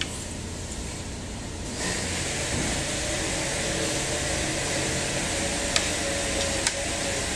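Steady air-conditioning and ventilation noise in a restaurant dining room, growing louder about two seconds in. A few light clicks of chopsticks on dishes come through it.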